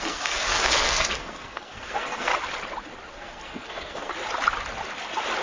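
Small wind-driven waves lapping and splashing over the rocks at a loch shore, loudest in the first second or so, with wind rumbling on the microphone.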